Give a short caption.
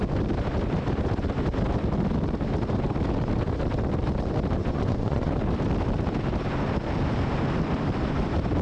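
Steady wind on the microphone over the drone of a Mercury outboard motor running a bass boat at cruising speed.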